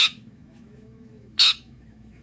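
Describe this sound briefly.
Male long-tailed shrike (cendet) calling in breeding condition.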